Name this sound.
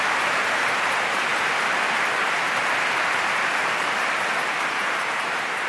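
audience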